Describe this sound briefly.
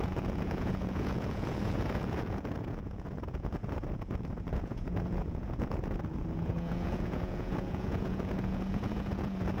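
A front-wheel-drive dirt track race car's engine, heard from inside the cockpit, running hard down the straights.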